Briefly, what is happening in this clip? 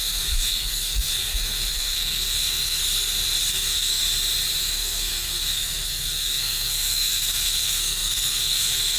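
Gravity-feed automotive spray gun hissing steadily as compressed air atomizes clear coat onto a car bumper.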